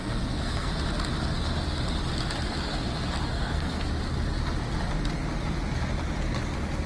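Bachmann HO scale model steam train, a 2-8-0 locomotive with passenger cars, running steadily around a plastic-roadbed track oval: a constant electric motor whir over the low rumble of wheels on track, with a few faint clicks.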